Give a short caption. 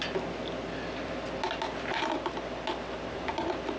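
Hand wire crimper clicking as connectors are crimped onto taillight wiring.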